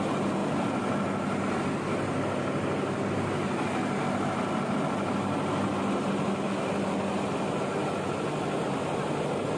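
Water gushing from an overhead filler pipe into the water tank of a Nilgiri Mountain Railway rack steam locomotive: a loud, steady rush with a faint steady hum underneath.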